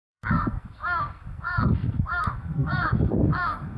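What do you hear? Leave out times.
A crow cawing.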